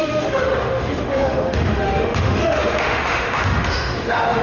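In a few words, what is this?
basketball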